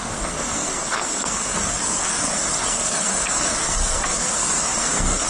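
Steady outdoor insect chorus, a continuous high buzzing, with a few short, faint high chirps. Wind rumbles briefly on the microphone about three and a half and four and a half seconds in.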